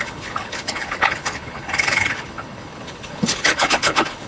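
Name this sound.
ratchet wrench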